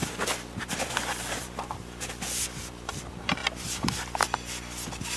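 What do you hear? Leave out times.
Irregular scraping and rubbing as the metal drive rod of a sediment piston corer is worked down hand over hand through gloved hands and a hole in the lake ice.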